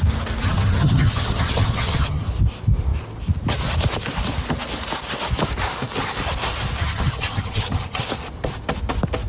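Stiff paintbrush scrubbing and slapping thick gesso, gritty with Polyfilla dust, onto a canvas board in short, irregular strokes, with occasional low knocks.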